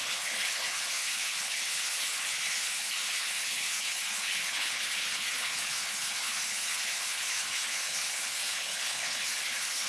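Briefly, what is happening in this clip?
Steam locomotive at a standstill with steam escaping in a steady, unbroken hiss, without the beat of exhaust chuffs.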